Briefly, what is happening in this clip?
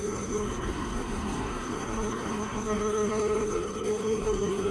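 Wood lathe running at a steady speed with a steady whine, spinning a resin pen blank.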